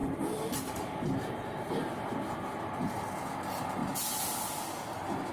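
WAP-4 electric locomotive moving slowly along the track with scattered knocks and clicks from its wheels and running gear, and a burst of hiss about three and a half seconds in that lasts about a second.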